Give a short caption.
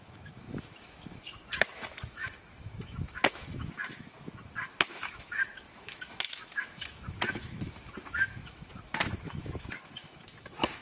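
An axe chopping and splitting firewood logs.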